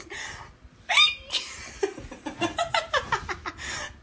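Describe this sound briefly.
A young woman laughing hard in three fits, each starting with a high squeal and running into quick, rapid bursts of laughter.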